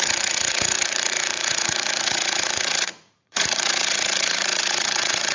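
Impact wrench hammering on the clutch bell nut of a Honda PCX150's belt drive. It runs in two long bursts of about three seconds each, with a short pause about three seconds in. The nut is stubborn and does not want to come off.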